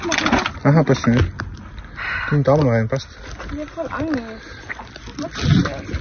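People talking in short phrases, with brief pauses between them.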